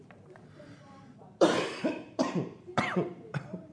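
A person coughing: three loud coughs in quick succession starting about one and a half seconds in, followed by a small fourth one.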